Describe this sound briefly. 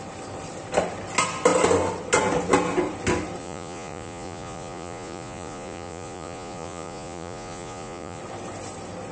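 Pots, pans and utensils clinking and clattering in the kitchen over a steady background hum.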